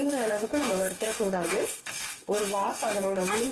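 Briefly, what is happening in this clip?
Wooden spatula stirring dry urad dal in a nonstick frying pan, with the grains rattling and scraping against the pan as they dry-roast, and a person's voice sounding through most of it.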